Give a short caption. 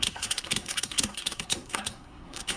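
Ratchet tie-down strap being tightened by hand: the buckle's pawl clicks in quick runs as the handle is worked back and forth.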